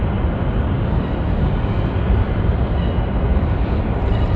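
Steady low rumbling noise of wind buffeting the microphone, rising and falling unevenly, with a few faint ticks near the end.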